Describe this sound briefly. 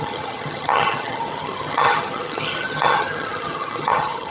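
Kitchen knife cutting thin slices from a raw Nendran plantain on a wooden cutting board.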